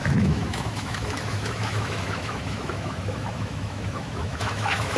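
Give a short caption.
Dogs splashing and running through shallow running water over a concrete channel floor, paws slapping the water, over a steady trickle of flowing water.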